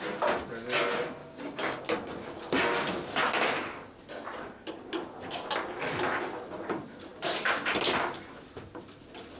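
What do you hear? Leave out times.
Table football being played: handles and rods sliding and rattling, and the ball knocked by the players' figures against the table's walls.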